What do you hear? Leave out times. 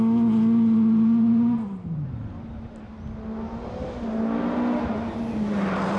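Tuned rear-wheel-drive Volvo rally car engine at full throttle.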